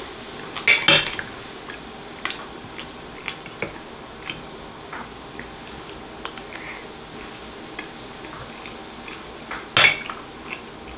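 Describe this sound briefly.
A spoon and chopsticks clinking and scraping against a glass dish of curry and rice.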